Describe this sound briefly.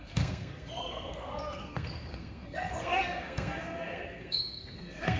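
Volleyball rally in a gymnasium: several sharp slaps of hands striking the ball.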